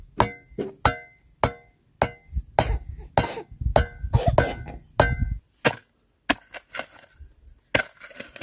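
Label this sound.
wood striking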